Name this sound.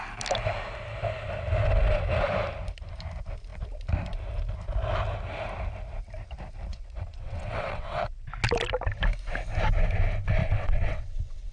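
water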